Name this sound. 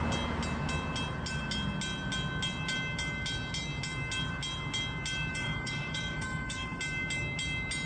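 crossing bell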